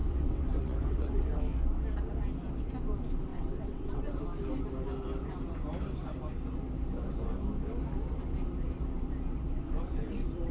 Soundscapes > Urban
AMBTran UBahn Subway Wien Ambience Walla Conversation Trainsounds Vienna
subway ride in vienna, wagon full of people recorded with 2 x Clippy EM272 + Zoom F3
Trains, Subway, Walla, Vienna, Public